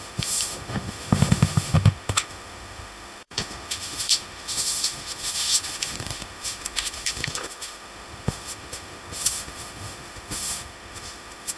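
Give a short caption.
Origami paper rustling and crackling as it is folded and its creases pressed firmly, in scattered short scrapes and clicks.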